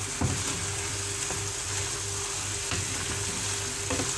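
Chicken in a spiced green gravy sizzling in a frying pan while it is stirred, with a few sharp knocks of the stirring utensil against the pan.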